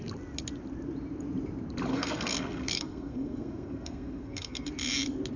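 Fly reel's click-and-pawl drag buzzing steadily as a hooked carp pulls line off against it, with scattered clicks and a few short noisy bursts of splashing or rustling.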